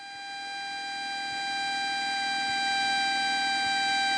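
Cessna 172 stall warning horn sounding as one steady, high reed tone, growing louder over the first few seconds and then holding. It signals that airspeed has decayed close to the stall, as at the top of a chandelle.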